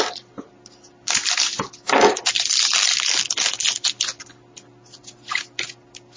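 Foil trading-card pack wrapper crinkling and tearing as it is ripped open and the cards slid out, the loudest crinkling from about one to three and a half seconds in, then lighter rustles and clicks as the cards are handled.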